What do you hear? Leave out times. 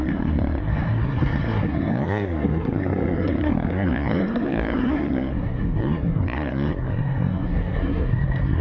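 Motocross bike's engine heard from on board while racing over a dirt track, its pitch rising and falling again and again with the throttle.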